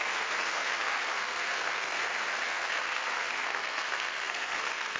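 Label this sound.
audience applause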